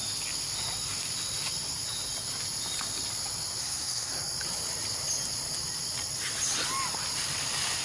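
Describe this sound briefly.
Steady high buzzing of an insect chorus.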